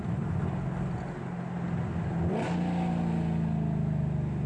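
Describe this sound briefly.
Mercedes-Benz C63 AMG Black Series' 6.2-litre V8 through an iPE aftermarket exhaust, heard from inside the cabin.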